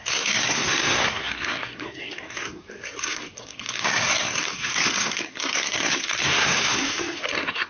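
Plastic bags of mini marshmallows crinkling in irregular bursts as they are shaken out into a plastic bowl.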